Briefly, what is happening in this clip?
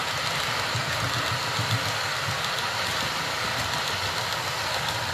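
Model HST train running along the layout track: a steady hum and rumble from its motor and wheels on the rails.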